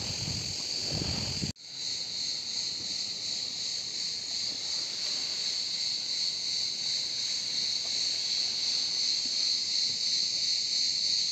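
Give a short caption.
Cicadas chirring in a steady high-pitched drone.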